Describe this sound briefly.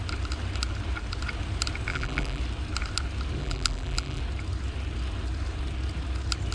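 Riding a bicycle: wind buffeting the microphone makes a steady low rumble, and the bike gives off irregular rattling clicks.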